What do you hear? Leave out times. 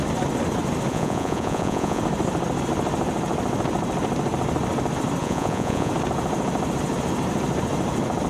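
Robinson R44 helicopter in forward flight, heard from inside the cabin: its rotor and piston engine running steadily.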